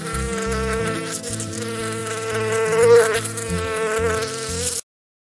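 Honeybees buzzing: a steady, wavering drone that cuts off abruptly about four and a half seconds in.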